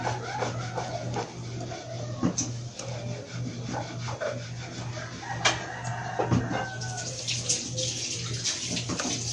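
Laptop keyboard keys typed in scattered soft clicks over a low steady hum, with a few short gliding calls in the first couple of seconds and a rise of hiss in the second half.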